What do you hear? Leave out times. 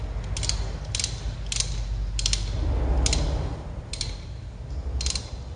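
Socket ratchet wrench clicking in short irregular runs as a bolt is turned on the underside of a scooter engine.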